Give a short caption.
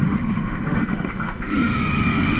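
Scuba diver breathing through a regulator underwater.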